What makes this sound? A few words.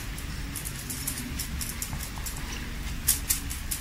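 makeup sponge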